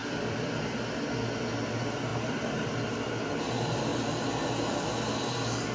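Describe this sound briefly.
Steady hum and hiss of running room ventilation.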